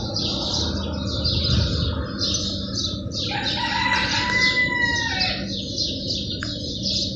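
A rooster crows once, starting about three seconds in and lasting about two seconds, over steady, rapid, high-pitched chirping.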